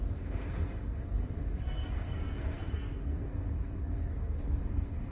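Steady low rumble of a ship's engines heard inside a ferry's passenger lounge, with a run of about four short high beeps about one and a half seconds in.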